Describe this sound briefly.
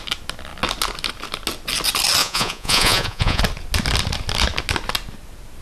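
Crinkly plastic snack bag being handled, torn open and shaken so marshmallows tip out onto a plate; irregular crackling and rustling of the film, busiest in two spells.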